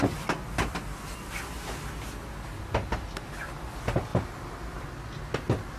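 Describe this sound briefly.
Scattered light knocks and clicks at irregular intervals, over a low steady hum.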